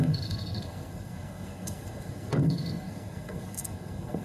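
T Hotbox PDR induction dent remover being pulsed on a car's sheet-metal panel: a sharp knock followed by a short high beep, twice about two and a half seconds apart, with a third knock at the very end.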